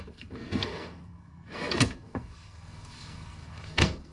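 Pull-out cabinet drawers sliding open and shut on metal drawer slides, with several knocks as they reach their stops, the loudest about four seconds in.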